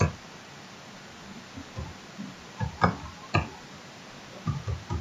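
Scattered clicks and taps of a computer keyboard and mouse as values are typed in, a few sharp ones standing out over faint steady hiss.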